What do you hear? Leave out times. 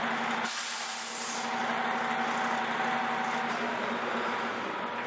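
Coach bus engine running.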